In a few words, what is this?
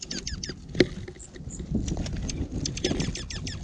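songbird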